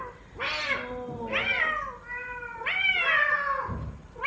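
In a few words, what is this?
cat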